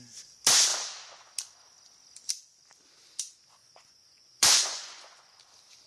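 Two handgun shots about four seconds apart, each a sharp crack with a short echoing tail, with a few faint clicks between them.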